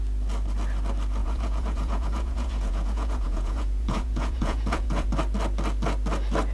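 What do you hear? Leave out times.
A thin pick scraping dirt out of the little grooves of a small radio volume knob.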